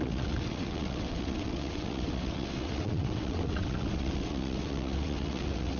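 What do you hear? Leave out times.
Rain pattering on a car's windscreen, heard inside the cabin of a stationary car.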